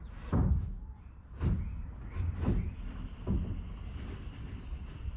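Four dull knocks about a second apart, over a steady low rumble.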